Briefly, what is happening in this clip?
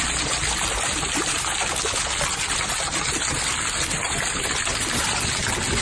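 Water from a fountain pipe pouring steadily into a round basin and splashing on its surface.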